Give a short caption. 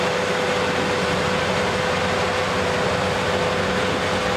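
LOVOL RG108 Plus V2.0 crawler-track combine harvester running while it cuts and threshes rice: a steady, dense mechanical din with a constant whine.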